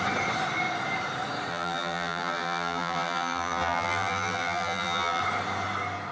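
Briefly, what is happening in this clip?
Container freight train passing close by.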